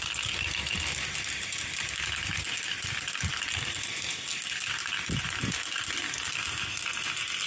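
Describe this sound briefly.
Aerosol spray paint cans spraying with a steady hiss, mixed with the rattle of the cans' mixing balls.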